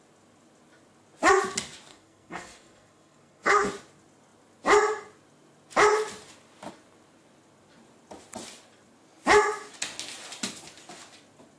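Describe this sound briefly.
Weimaraner barking in single sharp barks at a cat, play barks from a dog that wants to play.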